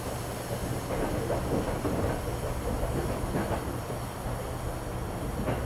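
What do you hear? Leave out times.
Tokyo Metro Chiyoda Line subway train running, heard from inside the car.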